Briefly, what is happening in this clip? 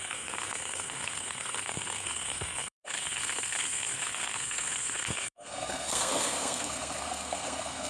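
Steady rain falling and pattering on a plastic tarp shelter.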